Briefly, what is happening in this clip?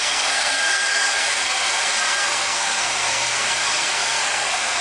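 Handheld hair dryer blowing steadily, with a faint low motor hum under the rush of air.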